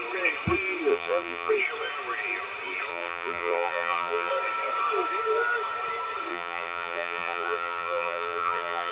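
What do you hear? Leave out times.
CRT SS-9900 CB radio receiving the 11-metre band through its speaker: steady band hiss with weak, garbled distant voices fading in and out.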